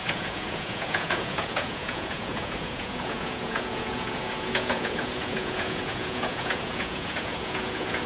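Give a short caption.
Heavy hail and rain falling: a steady hiss of downpour with frequent sharp, irregular knocks of individual hailstones striking.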